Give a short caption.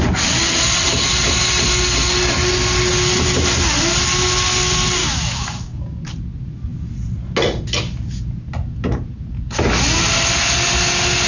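Cordless drill/driver backing out the hinge screws of a chest freezer lid.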